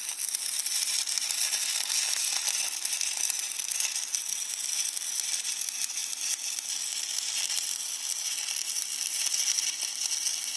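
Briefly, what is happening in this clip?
Electric arc welding: the arc is struck in a handful of short crackling bursts.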